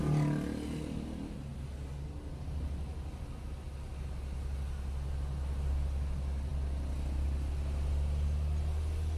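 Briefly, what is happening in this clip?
Large vehicle's engine running steadily, heard from inside the cab while driving, with a deep low drone.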